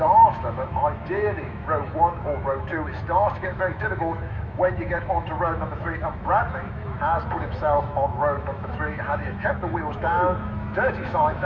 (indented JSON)
{
  "title": "Unnamed Road, Derby, UK - british motorcycle grand prix 2007 ... 125 qualifying 2 ...",
  "date": "2007-06-23 13:10:00",
  "description": "british motorcycle grand prix 2007 ... 125 qualifying 2 ... one point stereo mic to minidisk ...",
  "latitude": "52.83",
  "longitude": "-1.37",
  "altitude": "81",
  "timezone": "Europe/London"
}